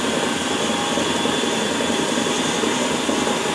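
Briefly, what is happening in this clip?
KitchenAid stand mixer running steadily at high speed, its paddle beating butter and sugar in the metal bowl: creaming them until light and fluffy.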